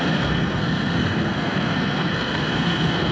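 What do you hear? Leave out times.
Microlight aircraft's engine and propeller running steadily in flight.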